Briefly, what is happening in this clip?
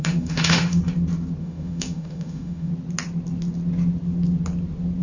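Brittle flakes of dry pink Lux soap snapped and crumbled between the fingers, the thin shards cracking and clicking irregularly as they break and drop onto the pile, at times in quick clusters. A faint low hum sits underneath.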